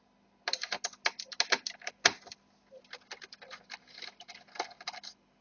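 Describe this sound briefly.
Small screws and a screwdriver clicking and rattling against a laptop's plastic bottom case as its back screws are taken out, in short runs of quick irregular clicks with pauses between.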